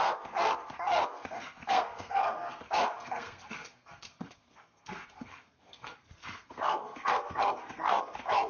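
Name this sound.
dog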